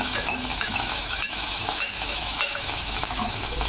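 Onions and cashew nuts sizzling steadily in hot oil in a pressure cooker while a metal spoon stirs them, clicking and scraping against the pot about five times in the first three seconds.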